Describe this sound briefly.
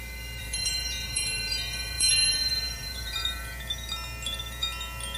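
Hand-held chimes swayed and shaken, with many small bright metal notes ringing and overlapping.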